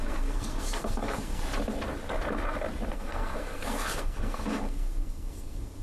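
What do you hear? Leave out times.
Hands handling cloth at close range.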